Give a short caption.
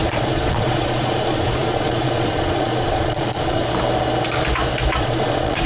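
Computer keyboard being typed on.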